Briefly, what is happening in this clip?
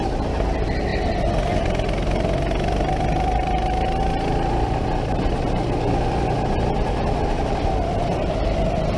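Go-kart heard from on board, running at speed around an indoor track: a steady motor whine that rises and falls gently with throttle through the corners, over heavy rumble and vibration.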